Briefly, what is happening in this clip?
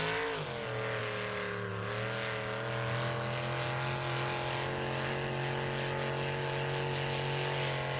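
Lifted mud-racing truck's engine running hard at high revs.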